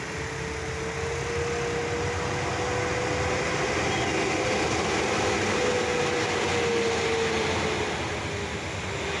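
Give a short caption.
Mixed road traffic on a hairpin bend: a bus, a heavy truck and motorcycles running, with a steady whine over the engine noise.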